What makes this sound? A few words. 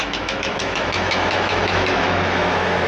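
cat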